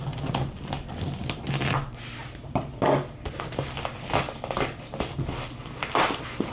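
Bubble-wrap packaging on a shipping tube crinkling and crackling as it is cut open with a pocket knife and pulled apart by hand, with two louder, sharper cracks about two and a half and five and a half seconds in.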